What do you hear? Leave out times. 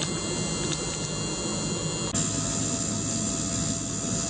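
Small DC-motor liquid-circulation pump and ultrasonic cleaning tanks running together: a steady mechanical hum with a hiss.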